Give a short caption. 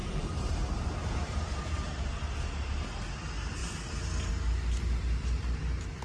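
Double-decker bus engines running close by amid street traffic.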